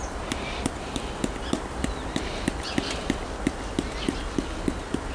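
Spice shaker jar of dry seasoning shaken in quick, even strokes, giving a faint click about three times a second.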